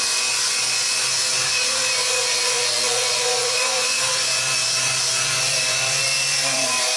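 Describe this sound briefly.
Electric angle grinder running steadily against a caboose's riveted metal roof. It is a continuous motor whine over a gritty hiss, and the pitch wavers slightly as the pressure on the roof changes.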